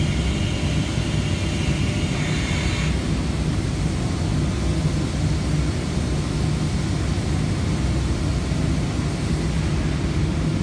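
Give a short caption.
Electric forklift with a bale clamp running, a high electric-motor whine over a steady low rumble.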